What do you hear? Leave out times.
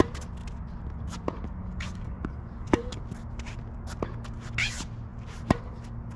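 Tennis rally at groundstroke pace.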